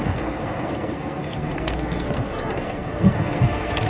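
Bicycle riding along a path: a steady rumble of tyres with wind on the microphone, and a couple of short thumps a little after three seconds in.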